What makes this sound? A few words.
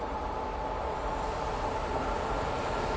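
freight train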